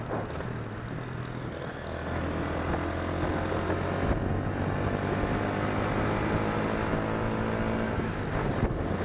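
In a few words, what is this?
motorcycle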